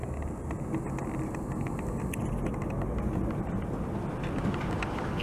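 HO-scale model trains running on the layout's track: a low steady rumble with scattered light clicks.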